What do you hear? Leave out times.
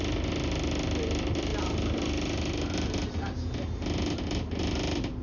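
Ride inside a Scania N230UD double-decker bus on the move: steady low rumble from its five-cylinder diesel engine and the road.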